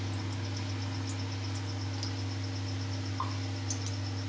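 Steady low hum and faint hiss, with a fast, high-pitched pulsing chirp repeating about five times a second, a few faint ticks, and a single click about three seconds in.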